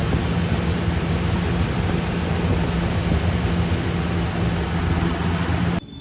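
Tractor engine running steadily under way, a constant low hum under heavy road and wind noise. About a second before the end it cuts off abruptly to a much quieter background with a faint high whine.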